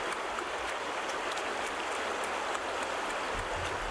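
Fast-flowing river rushing over rapids: a steady wash of water noise, with small faint clicks scattered through it.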